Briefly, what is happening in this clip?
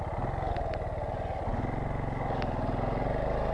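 Dirt bike engine running under way on a rough sandy trail, its note stepping up and down as the throttle and gears change.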